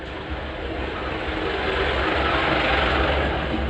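Rumbling vehicle noise, like a passing motor vehicle, swelling to its loudest about three seconds in and then easing off.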